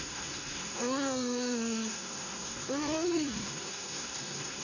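Bathroom sink tap left running, a steady hiss of water into the basin.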